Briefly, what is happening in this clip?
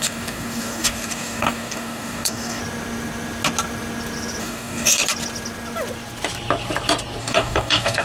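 Metal bar clamps being set and tightened on a glued-up wooden panel: irregular clicks, knocks and metallic clinks, with some rubbing, over a faint steady hum.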